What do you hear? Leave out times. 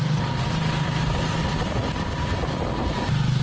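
Motorcycle engine running while riding along.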